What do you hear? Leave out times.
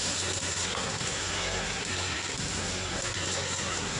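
A burning wood-frame house crackling and popping over a steady rushing noise, with the steady low drone of a fire engine's pump running underneath.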